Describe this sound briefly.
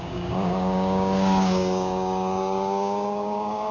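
Sport motorcycle engine running at fairly steady revs.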